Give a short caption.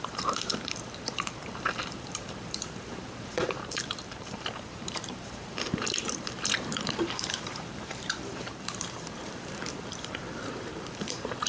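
Close-miked chewing and biting of rotisserie chicken: irregular wet mouth clicks and smacks, with a few sharper clicks standing out.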